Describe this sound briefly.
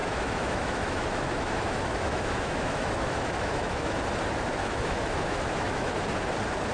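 Waterfall and river water rushing in a steady, unbroken wash with a low rumble underneath.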